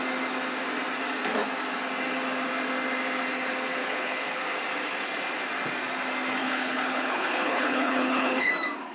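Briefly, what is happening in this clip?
Eufy RoboVac 30C robot vacuum running with a steady motor hum, its newly replaced suction fan working normally.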